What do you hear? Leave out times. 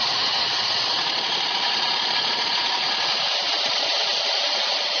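Bench-top belt-and-disc sander running with small wooden pieces held against its sanding belt: a steady, loud hiss of abrasive on wood over the motor's hum.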